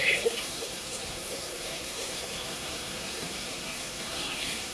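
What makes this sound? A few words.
bird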